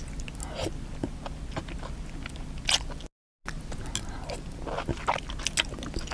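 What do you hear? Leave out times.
Close-miked eating of a sauce-soaked king crab seafood boil: wet chewing, lip smacks and small crunches throughout.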